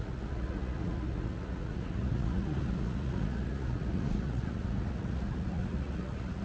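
Low, steady rumble of street traffic, with a vehicle engine running close by.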